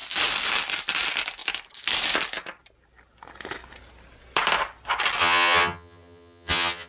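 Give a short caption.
Flat glass pebbles clinking and clattering against each other in long runs of dense, rapid clicks as they are heaped onto and worked into a slab of homemade slime.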